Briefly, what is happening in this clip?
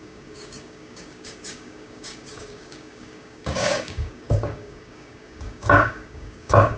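Kitchen knife cutting a peeled fruit on a wooden cutting board.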